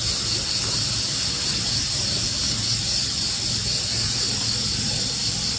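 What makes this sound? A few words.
crickets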